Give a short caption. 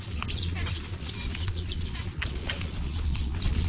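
A flock of aviary finches, zebra finches among them, chirping and calling: many short overlapping chirps, with high thin twittering off and on, over a steady low rumble.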